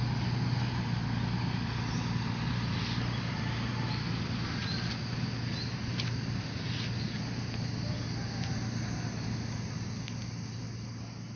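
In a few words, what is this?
truck engine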